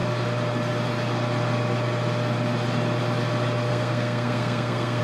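Metal lathe running under power, its carriage fed along by the leadscrew through the engaged half nut while a single-point tool cuts a square thread. A steady, even hum with a faint higher whine.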